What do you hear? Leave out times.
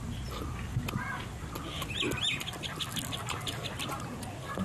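Chewing and lip-smacking while eating roasted chicken off the bone, heard as scattered soft clicks. Birds call in the background in three quick runs of high chirps.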